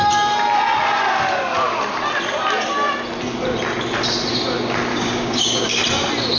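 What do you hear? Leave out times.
Basketball game sound on a hardwood gym court: a ball dribbling, sneakers squeaking in short bursts of play, and players and bench voices calling out, with the echo of a large hall.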